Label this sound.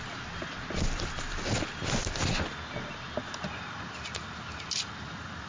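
gloves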